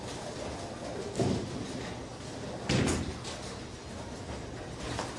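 Bowling alley din: a steady low rumble of balls rolling and pinsetter machinery, broken by loud sudden crashes and clatter about one and a half seconds in and again about three seconds in, with a sharper knock just before the end.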